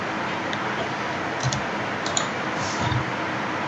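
Computer mouse clicking three or four times over a faint steady hiss of room and microphone noise.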